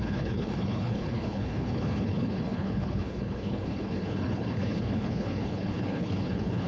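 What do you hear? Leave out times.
CTA 5000-series subway train humming at the platform.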